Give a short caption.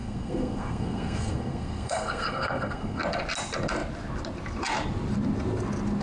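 Scattered small metallic clicks and clinks of an Allen key and the steel fixed blade being worked into the geared pivot of an electric pruning shear head.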